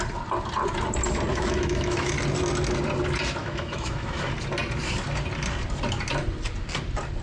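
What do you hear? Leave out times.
A vintage Maytag wringer washer on casters being rolled across a concrete floor.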